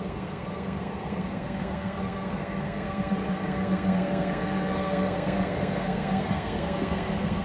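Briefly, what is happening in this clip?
Southern Class 377 electric multiple unit pulling out of the platform. Steady electric whines build as it gets under way.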